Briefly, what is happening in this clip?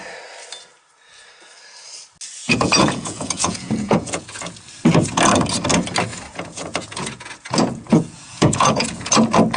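A wrench scraping, clicking and knocking on metal tub drain piping as a stuck fitting is worked loose.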